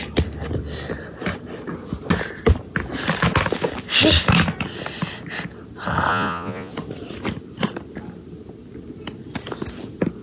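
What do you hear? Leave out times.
Hard plastic animal figurines being handled and knocked against each other: scattered clicks and taps.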